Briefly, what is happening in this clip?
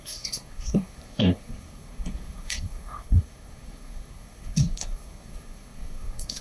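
Scattered small clicks and ticks, with about half a dozen sharper knocks, from a precision screwdriver and the plastic and metal parts of a Samsung Galaxy A51 smartphone being handled during reassembly.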